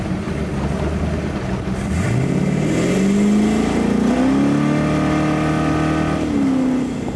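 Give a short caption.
The 455 Oldsmobile V8 of a 1976 Sidewinder jet boat running under way, loud and steady.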